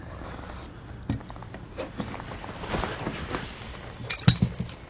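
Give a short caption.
Two people kissing up close: breathing and clothing rustle, with a few sharp clicks and clinks.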